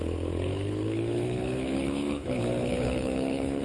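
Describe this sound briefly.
Suzuki DR-Z motorcycle's single-cylinder four-stroke engine run hard on track.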